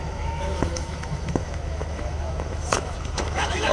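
A cricket bat striking the ball once: a single sharp crack about three seconds in, the loudest sound here, skying the ball high into the air. Two softer knocks come before it, over a faint stadium background.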